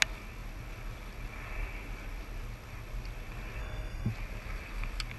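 Wind rumbling on the microphone with faint water lapping against a stopped rowing eight, and a sharp click about a third of half a second in and another near the end.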